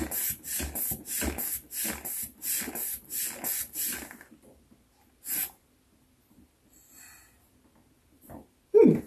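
Hand-squeezed rubber bulb air pump of a Boxio Wash sink, pumped about twice a second, each squeeze a short puff of air, meant to pressurise the fresh-water canister, which is not working: water does not flow from the tap. The pumping stops about halfway, with one more squeeze shortly after, and a brief louder sound comes near the end.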